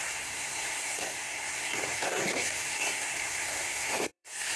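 Chopped onion, capsicum, tomato and green chillies sizzling in hot oil in a frying pan on high flame, with a spatula stirring and scraping the pan a few times about two seconds in. The sound drops out for a moment near the end.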